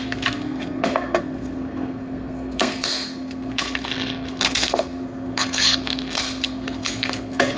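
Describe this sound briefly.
Kitchen scissors snipping through the shell of a cooked spiny lobster tail, and the shell cracking as it is pried apart by hand: a run of irregular sharp cracks and snips. A steady low hum runs underneath.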